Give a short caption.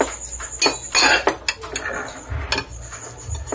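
A metal fork stirring and tossing cucumber salad in a bowl, with irregular sharp clinks against the bowl.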